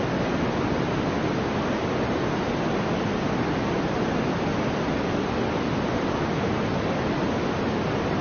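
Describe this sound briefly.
Steady, unchanging pink-noise hiss, even and rushing with most of its weight in the low-middle range: the masking layer of a subliminal audio track.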